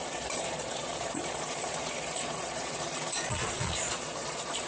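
Raw chicken pieces being tipped from a steel bowl into a pressure cooker of hot masala and dal, with scattered metal clinks against the pot and one heavier knock about three and a half seconds in. A steady low sizzle of the masala runs underneath.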